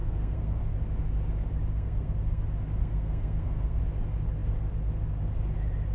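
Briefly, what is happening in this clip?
Steady low drone of a Volvo FH 460 truck cruising at road speed, heard inside the cab: its 13-litre six-cylinder diesel and the road noise. The drone holds even throughout.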